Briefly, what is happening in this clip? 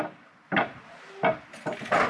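A run of sharp knocks and clatters.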